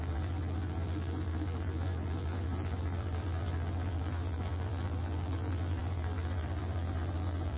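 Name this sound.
V8 engine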